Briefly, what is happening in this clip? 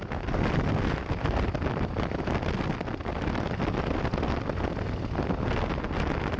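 Heavy wind noise on the action camera's microphone while riding a Harley-Davidson motorcycle, with the engine's low rumble running underneath.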